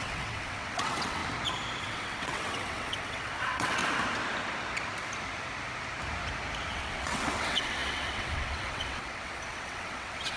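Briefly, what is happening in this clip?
Doubles badminton rally.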